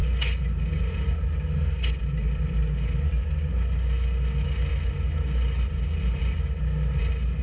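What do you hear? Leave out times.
A boat's engine running steadily while under way, a heavy constant rumble with a steady hum.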